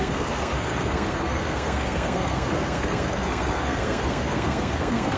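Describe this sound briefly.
River rapids rushing, a steady even noise of moving water.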